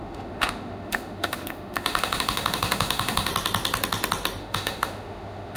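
Keys of a keyboard being struck: a few scattered clicks, then a fast, even run of about ten clicks a second lasting a couple of seconds, then a few more single clicks.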